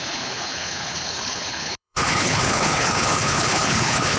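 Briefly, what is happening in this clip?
Steady rushing of a swollen, muddy flooded river.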